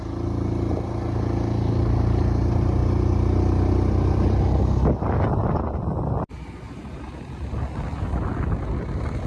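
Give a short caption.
Motorcycle engine running steadily while riding on the road, with wind rushing over the microphone in places.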